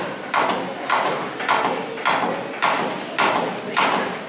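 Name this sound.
CPR manikin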